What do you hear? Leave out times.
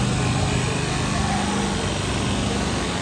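Street traffic: a steady wash of road noise.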